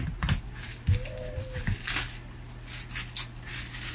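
Clear plastic wrap crinkling and rustling around a graded card slab as it is handled, with a few short clicks and taps.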